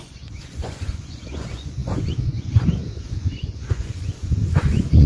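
Footsteps on loose, lumpy earth fill: irregular low thuds and scuffs of shoes on soil clods, growing louder over the last second or so.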